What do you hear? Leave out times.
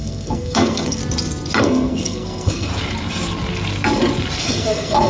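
Wooden spatula stirring flour into hot melted butter in a metal saucepan, making the roux for a béchamel sauce.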